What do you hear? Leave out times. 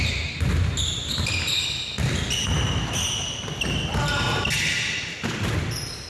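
Indoor pickup basketball: a basketball bouncing on a hardwood court as it is dribbled, sneakers squeaking, and players calling out, all echoing in a large gym.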